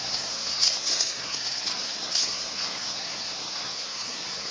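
Shallow rocky river rushing over stones, a steady wash of flowing water, with a few brief sharper sounds about one and two and a half seconds in.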